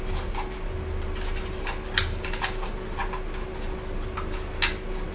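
Irregular light plastic clicks and taps from handling a DJI Mini Pro drone and swinging out its folding arms, with sharper clicks at the start, about two seconds in and about four and a half seconds in. A faint steady hum underneath.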